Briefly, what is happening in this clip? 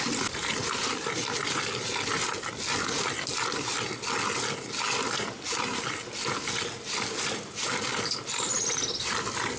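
Cow being hand-milked: jets of milk squirt into a steel bucket in quick, steady spurts.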